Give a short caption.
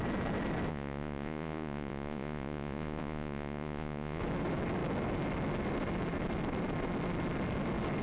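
Loud, unchanging rushing noise carried on an analog FPV video link's audio, with a faint thin whine above it that steps up in pitch a couple of times.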